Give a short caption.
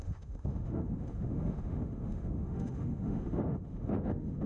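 Hoofbeats of a ridden endurance horse moving along a sandy trail, a steady run of quick, even knocks over a low rumble.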